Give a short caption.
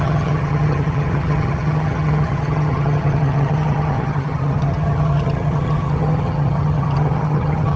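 Diesel tractor engine running steadily, heard from inside the cab, towing a loaded grain cart.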